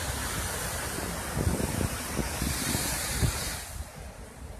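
Ocean surf breaking and washing over shoreline rocks, a steady hiss of whitewater that eases off near the end. Wind buffets the microphone with low rumbles throughout.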